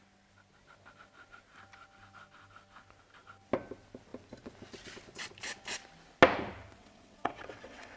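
Handling sounds of gluing small plywood frame parts on a workbench: wooden pieces rubbing and clicking against each other, a few brief high hissy bursts about four and a half to five and a half seconds in, and a sharp knock about six seconds in, the loudest sound.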